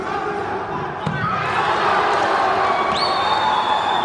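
Spectators in a sports hall cheering, swelling about one and a half seconds in. About three seconds in, a long whistle blast rises quickly and then holds steady: a judge's whistle stopping the bout to signal a score.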